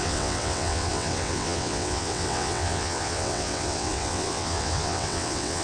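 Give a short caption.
Steady outdoor background: a constant high-pitched insect chorus over a low, even rumble.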